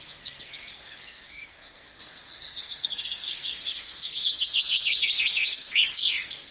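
Nightingale singing: a long run of rapid repeated notes that grows louder from about halfway, ending in a few quick falling whistles.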